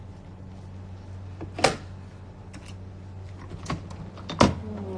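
A door being opened: two sharp knocks about three seconds apart, the second followed by a short falling creak, over a steady low hum.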